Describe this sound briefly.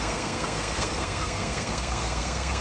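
Diesel engine of a Komatsu D20P bulldozer running steadily.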